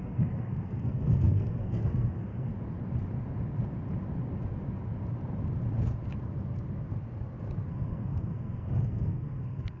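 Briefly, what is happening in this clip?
Car cabin noise while driving: a steady low rumble of tyres on the road and the engine, heard from inside the car.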